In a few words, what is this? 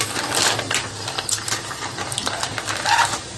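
frying spices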